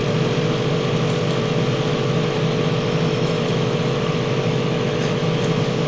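Steady background hum and hiss with a faint steady tone; a single click sounds about a third of half a second in.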